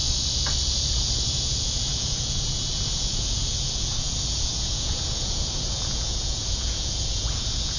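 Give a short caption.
A dense chorus of insects buzzing in a steady, high-pitched drone, with a faint, even pulsing in its highest notes.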